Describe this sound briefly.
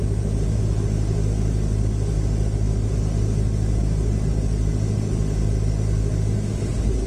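Turboprop airliner's engine and propeller running with a loud, steady drone, heard from inside the cabin.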